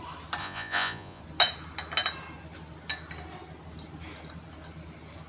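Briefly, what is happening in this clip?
A spoon and small glass bowls clinking against each other and the countertop.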